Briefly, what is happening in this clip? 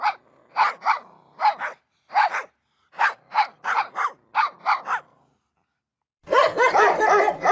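Dogs barking repeatedly.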